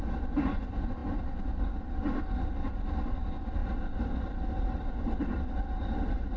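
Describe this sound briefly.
Electric commuter train running steadily on the rails, heard from inside the front car: a continuous low rumble with a steady motor hum and occasional faint ticks from the wheels.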